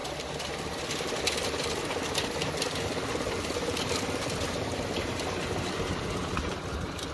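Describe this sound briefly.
Case MX110 tractor's diesel engine running steadily under load while pulling a seed drill, with rapid metallic clatter and ticking from the drill's coulters, springs and seed metering.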